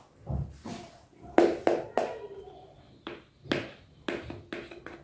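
A metal spoon clicking and scraping against the side of a bowl while ice cream mixture is spooned out: about nine sharp clicks, each with a short ring. A soft thud comes about half a second in.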